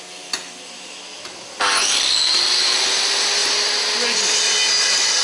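After a few faint clicks, a handheld power saw (an angle grinder with a large cutting disc) starts suddenly about one and a half seconds in, whines up to speed and runs steadily as it cuts into a block of Carrara marble to rough out a sculpture.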